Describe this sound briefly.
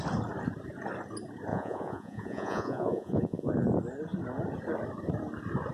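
Wind gusting over the microphone of a sailing yacht under way, rising and falling in level, with indistinct talk mixed in.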